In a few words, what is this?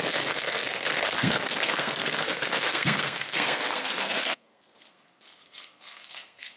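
plastic bag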